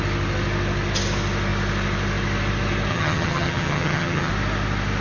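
Diesel engine of a 10 kW soundproofed generator set running steadily, a constant low drone. A brief high hiss comes about a second in.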